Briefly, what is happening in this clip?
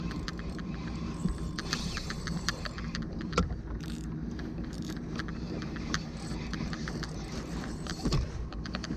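Spinning fishing reel being cranked to reel in a hooked fish, a fast run of fine ticking clicks from the reel, over a steady low hum.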